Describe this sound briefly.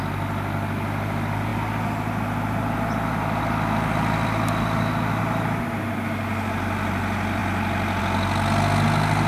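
Fendt tractor's diesel engine running as it tows a trailer past.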